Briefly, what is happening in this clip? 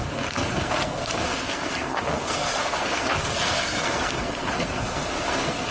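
Boiling geothermal pool churning, a steady rushing hiss of water and steam broken by sharp, irregular pops and spatters, with wind buffeting the microphone.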